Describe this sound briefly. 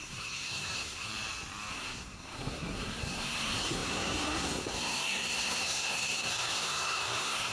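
The small 49cc two-stroke pocket bike engines of a motorized Huffy Slider drift trike buzz at high revs as it rides past.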